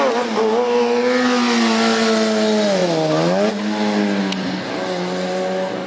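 Sport motorcycle engine held at high revs during a wheelie. The pitch wavers, drops about three seconds in and climbs back, then holds steady while growing a little quieter.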